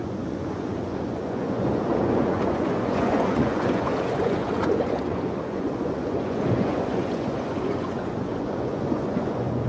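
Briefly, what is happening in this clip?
Surf breaking and washing in rough inlet water, with wind buffeting the microphone.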